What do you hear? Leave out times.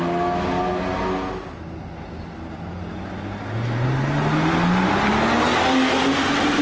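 Supercar engines accelerating hard in a road tunnel.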